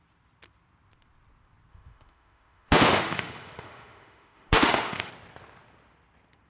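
Two Hua Liang flash-powder firecrackers exploding: two sharp bangs less than two seconds apart, each echoing away over a second or so.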